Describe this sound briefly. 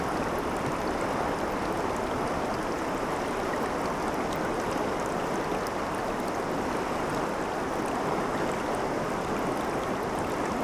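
Shallow river water running over rocks in a riffle: a steady, even rush of flowing water.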